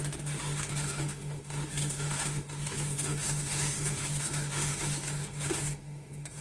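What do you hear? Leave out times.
A metal utensil stirring a milky coconut-milk and sugar mixture in a plastic mixing bowl.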